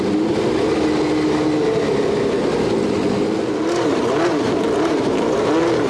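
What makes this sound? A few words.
race car engine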